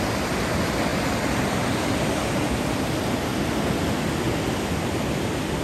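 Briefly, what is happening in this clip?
Whitewater of a mountain stream rushing over rock slabs at the lip of a waterfall.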